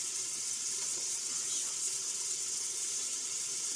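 Kitchen tap left running, a steady hiss of water falling into the stainless sink.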